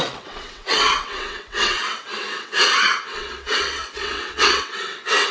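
A man breathing heavily through his mouth, loud huffing breaths in quick succession, about two or three a second.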